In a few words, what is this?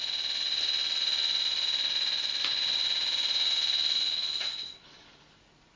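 tone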